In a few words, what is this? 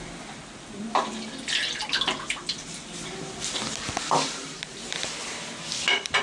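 pouring liquid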